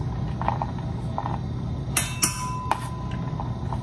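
Metal measuring spoon tapping and scraping against the rim of a cocoa can to level off a spoonful of cocoa powder: a few sharp taps about two to three seconds in, over a steady low hum.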